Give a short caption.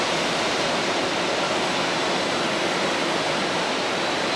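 Jet airliner engines running at taxi power, a steady whine over a broad rush.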